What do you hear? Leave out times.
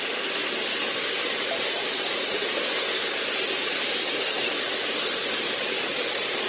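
Steady hiss of tropical forest ambience.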